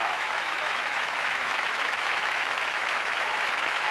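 Studio audience applauding: steady, dense clapping that holds at an even level.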